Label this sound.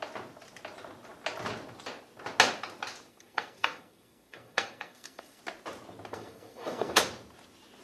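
cordless drill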